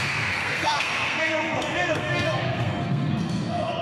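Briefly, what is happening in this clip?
A basketball dribbled and bouncing on a hardwood court in an echoing gym, with players' voices calling out over the play.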